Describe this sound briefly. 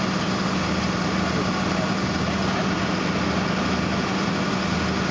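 Fire engines' diesel engines running steadily, an even hum that holds one pitch with no revving.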